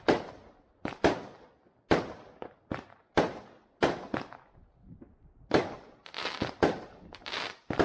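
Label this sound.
fireworks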